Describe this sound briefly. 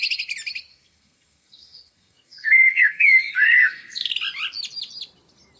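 A songbird singing.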